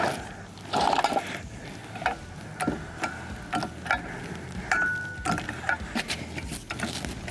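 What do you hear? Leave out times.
A floor jack and tools being handled on gravel.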